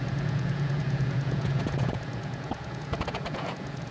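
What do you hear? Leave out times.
A steady low mechanical hum with a few faint scattered clicks.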